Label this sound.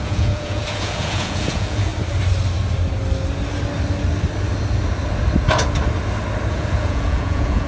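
excavator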